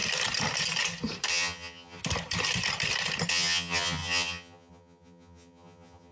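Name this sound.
dog toy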